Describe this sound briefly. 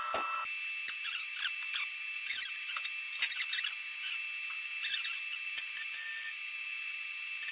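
Metal parts clicking and clinking as they are handled.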